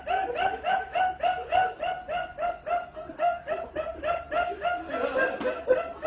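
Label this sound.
laughter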